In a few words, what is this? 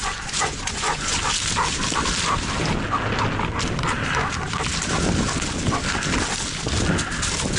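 dog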